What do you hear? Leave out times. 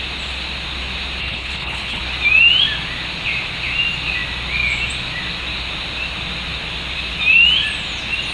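Forest-garden ambience.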